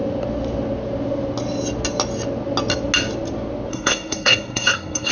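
Irregular sharp clinks and taps of a glass bowl knocking against the mixing bowl and the metal masher as chopped onion is tipped out of it. They begin about one and a half seconds in, several a second, each with a short glassy ring, one louder knock midway.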